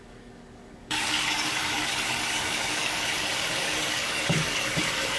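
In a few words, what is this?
blender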